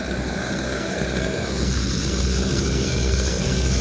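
Go-kart engines running, a steady mechanical drone with a low rumble that grows a little louder about two seconds in.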